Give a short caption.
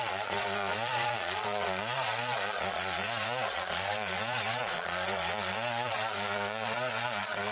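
Two-stroke chainsaw running under load, ripping lengthwise through dense ulin (Borneo ironwood) as the bar is drawn backward along the cut; the engine pitch wavers up and down continuously as it bites into the wood.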